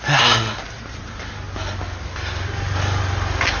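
A short breathy gasp from a person climbing a very steep hill, about a third of a second in, then a steady low hum that slowly grows louder.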